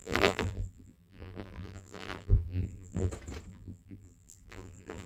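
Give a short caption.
Cats scampering after a laser dot: irregular scuffling and rustling with a few soft thumps as they scramble across carpet and leap onto a recliner.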